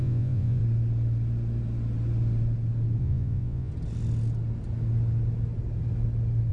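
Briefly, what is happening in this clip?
Cabin drone of a Cessna 402's piston engines and propellers in cruise descent.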